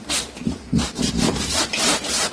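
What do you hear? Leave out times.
Paper towel loaded with acrylic paint being rubbed and scrubbed over watercolor paper, a run of quick, irregular rubbing strokes.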